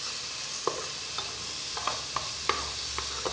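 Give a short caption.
Chopped garlic, onion and bell pepper sizzling in rendered bacon and calabresa sausage fat in an aluminium pot, with a plastic spoon scraping and tapping the pot as it is stirred.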